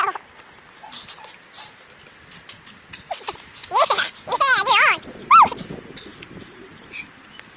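A dog howling and whining in several high calls with a wavering, sweeping pitch, about three to six seconds in, with faint scattered clicks around them.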